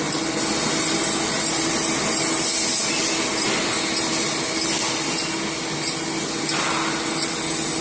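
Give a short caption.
LJT 4D250HLC paper-core winding machine running.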